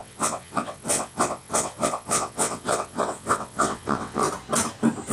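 Large steel tailor's shears cutting through cloth along a marked line: a steady series of crisp snips, about four a second.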